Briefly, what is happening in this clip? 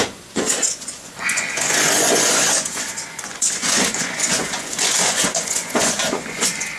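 A cardboard shipping box being turned over, handled and opened: a string of knocks, scrapes and rustles on the cardboard.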